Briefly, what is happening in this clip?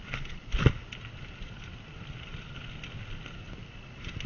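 Mountain bike ridden over dirt singletrack: a steady rush of wind and tyre noise, with the bike rattling and knocking over bumps and roots.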